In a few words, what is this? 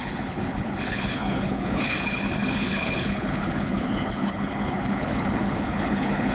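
freight train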